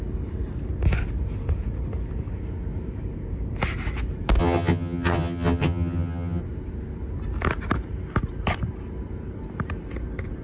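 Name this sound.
firecracker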